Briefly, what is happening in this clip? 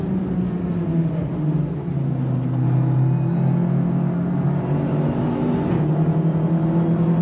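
Seat Leon Cupra 300's turbocharged four-cylinder engine heard from inside the cabin on a fast lap, its pitch climbing under acceleration and dropping back under braking and downshifts several times, over steady road and tyre noise.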